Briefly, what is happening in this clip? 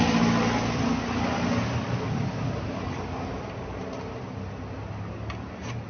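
A vehicle engine running steadily.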